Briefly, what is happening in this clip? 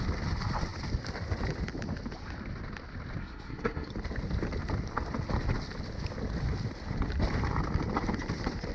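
Mountain bike descending a dirt and leaf-covered trail at speed: a constant rumble of tyres and wind buffeting the microphone, with scattered sharp clicks and rattles from the bike over bumps.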